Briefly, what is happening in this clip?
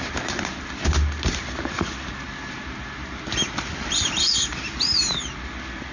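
Close handling of an inflatable vinyl toy: scattered knocks and rubbing.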